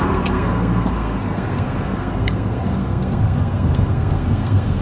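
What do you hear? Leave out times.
Car driving at town speed, heard from inside the cabin.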